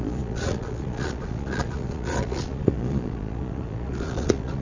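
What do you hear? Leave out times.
Fabric scissors snipping through a sheet of stabilizer: an irregular run of short cuts as the blades work their way around the edge.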